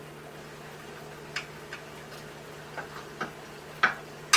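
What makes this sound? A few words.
clicks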